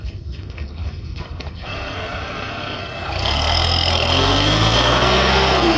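Tractor diesel engine running low, then revving harder about two and a half seconds in, its pitch climbing and the sound growing louder before it eases off near the end.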